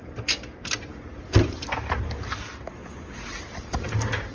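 Handling noise as cable plugs are fitted at the back of a cassette deck: a few scattered clicks and knocks, the loudest a thump about one and a half seconds in.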